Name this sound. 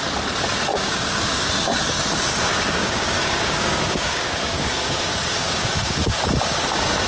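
car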